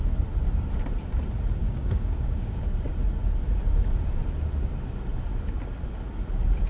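Low, steady rumble of a car's engine and tyres heard from inside the cabin through a dashboard camera's microphone, with a few faint ticks.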